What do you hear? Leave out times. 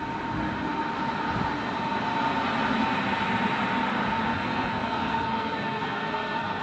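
Berlin S-Bahn class 481 electric multiple unit pulling in and braking: wheel and running-gear rumble under a steady whine from the electric traction motors.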